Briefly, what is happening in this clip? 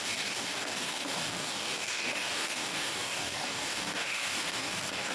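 Pet-food production line machinery running.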